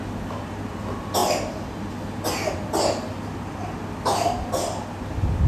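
A person coughing: five short coughs, one on its own and then two pairs. A low rumble follows near the end.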